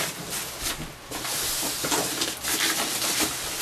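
Protective packaging wrap rustling and crinkling in irregular bursts as it is pulled and torn away, with a soft knock near the end.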